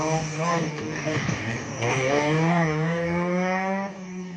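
Off-road buggy's engine revving, its pitch rising and dipping with the throttle. A strong rev comes in about two seconds in, holds for a couple of seconds and eases off near the end.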